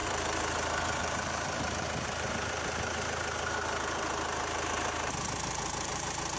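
John Deere 4045H 4.5-litre four-cylinder diesel engine of a 160LC excavator running steadily, heard close up over the open engine compartment; its tone changes about five seconds in.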